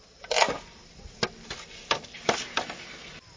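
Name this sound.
knocking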